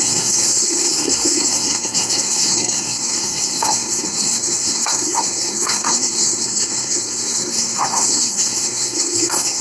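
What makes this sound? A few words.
plate handling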